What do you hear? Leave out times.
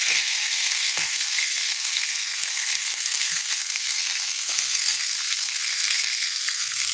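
Frying: butter and bacon grease bubbling in a pan.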